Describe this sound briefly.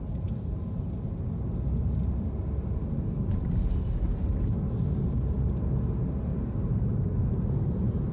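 Steady low rumble of a car driving, engine and tyre noise heard from inside the cabin.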